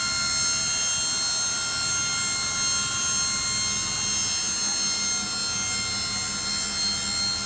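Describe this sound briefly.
Electric-hydraulic dump hoist pump running with a steady whine as the dump bed lowers.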